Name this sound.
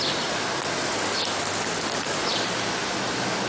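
bird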